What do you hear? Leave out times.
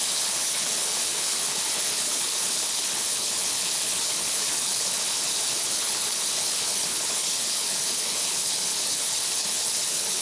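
Steady, loud hiss of steam escaping from a standing steam tank locomotive, North Eastern Railway 0-4-0 tank engine No. 1310.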